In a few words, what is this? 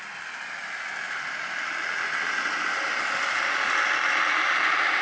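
train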